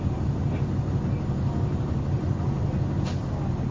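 Airport ramp bus driving across the apron, heard from inside the cabin: a steady low engine and road drone, with a single short click a little over three seconds in.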